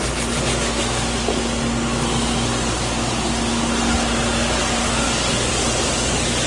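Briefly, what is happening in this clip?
Stiff hand brush scrubbing a spot of cleaning solution on rubber gym flooring: a steady, rapid back-and-forth rubbing, over a steady low machine hum.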